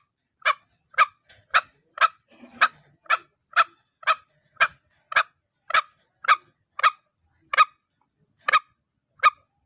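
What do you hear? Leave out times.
Green junglefowl lure call.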